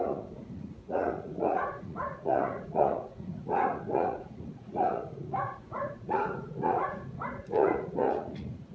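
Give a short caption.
Several dogs barking in an uproar.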